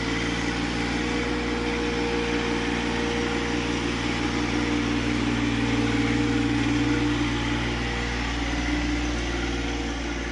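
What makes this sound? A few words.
tractor engine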